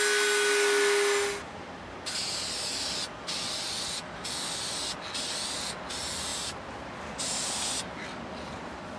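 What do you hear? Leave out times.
Router in a router table running at full speed with a profile bit, a steady high whine, as the edge profile is cut on a wooden lid.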